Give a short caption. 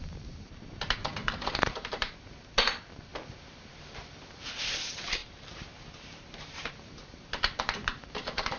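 Typing on an early-1980s computer terminal keyboard: irregular runs of key clicks with pauses between them.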